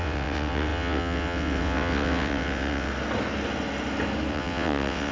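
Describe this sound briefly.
Komatsu wheeled excavator's diesel engine running steadily under hydraulic load, its pitch shifting a few times as the arm and swing work.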